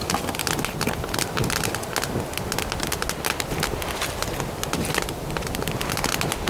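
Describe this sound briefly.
Small wood campfire of dry sticks crackling with dense, irregular pops as it burns up from a freshly lit tinder bundle, not yet down to a bed of embers.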